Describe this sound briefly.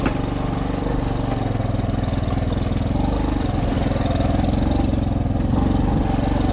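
Suzuki Djebel 125's single-cylinder four-stroke engine running as the bike is ridden.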